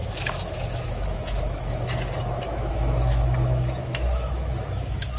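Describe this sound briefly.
Rustling and crackling of leafy plants being pulled and dry leaf litter underfoot, a scatter of short crackles over a steady low rumble.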